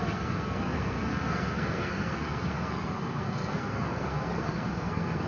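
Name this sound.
traffic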